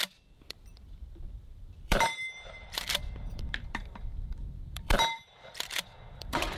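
Remington 870 pump-action shotgun firing Aguila mini slugs: two shots about three seconds apart. Each is followed by the quick double clack of the slide being racked, and the slide is also racked once just before the first shot.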